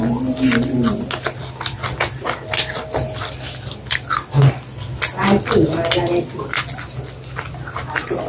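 A person chewing and biting: meat being bitten off a chicken leg in curry and eaten with rice, with quiet, irregular wet smacks and mouth clicks.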